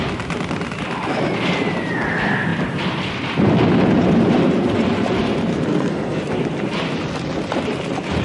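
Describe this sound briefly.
Artillery bombardment.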